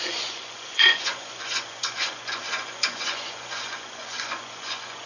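Metal clinks and light irregular ticks of hand tools and parts on a race car's steering linkage as it is unbolted, with one sharp metallic clink about half a second in.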